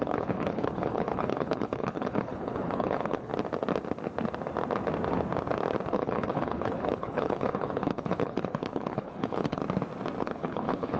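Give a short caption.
Aerial fireworks bursting.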